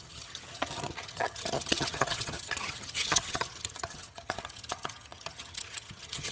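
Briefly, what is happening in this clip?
Handling noise as a rugged plastic iPad shell is pushed into a ballistic nylon carry case: rustling and scraping of the nylon with irregular clicks and knocks.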